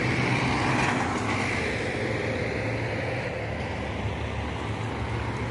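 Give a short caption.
Double-decker intercity coach's diesel engine running as the coach pulls out and drives slowly past.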